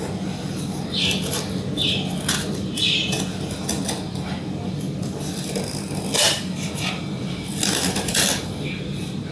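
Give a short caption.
Knife blade scraping and clicking against the inside wall of a metal pudding tin as it is run around the edge to loosen a set caramel pudding. The sounds are faint and scattered.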